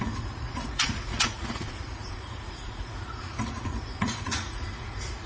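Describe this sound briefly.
Scattered faint clicks and ticks over a steady low hum.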